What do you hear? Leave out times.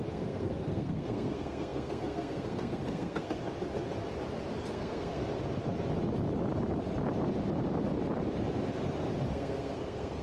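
Freight train of autorack cars rolling past close by: a steady, loud rumble of steel wheels on the rails, with a few sharp clicks.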